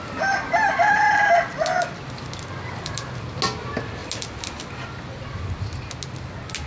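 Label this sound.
snail shells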